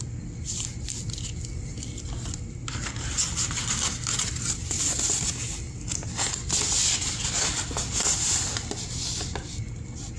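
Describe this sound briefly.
Hands handling packaging: paper and plastic rustling and crinkling.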